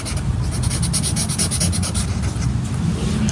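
Sharpie marker tip scratching on paper in quick repeated strokes as shapes are drawn and filled in, stopping a little past halfway.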